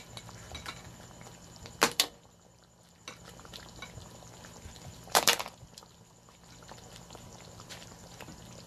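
Cooking utensil clattering against a pot twice, about one and a half seconds in and again near the middle, over faint bubbling of a thick sauce simmering.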